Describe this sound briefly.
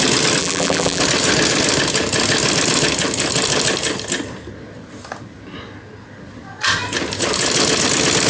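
Domestic straight-stitch sewing machine running, its needle stitching fast and evenly through cotton suit fabric.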